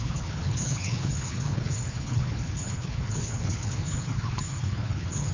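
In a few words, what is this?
outdoor ambience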